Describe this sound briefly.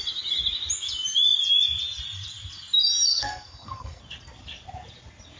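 Small birds chirping.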